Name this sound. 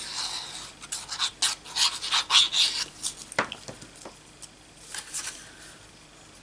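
paper rubbing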